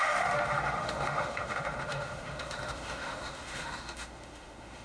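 Soaked red beans poured from a plastic colander into a metal pot: a dense rattle of beans hitting the pot that thins out over about three seconds to a few scattered clicks as the last beans are shaken out.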